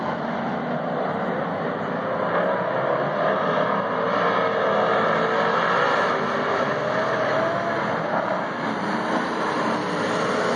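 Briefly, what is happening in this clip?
A pack of dirt-track stock cars running laps together, several engines sounding at once as they go around the oval.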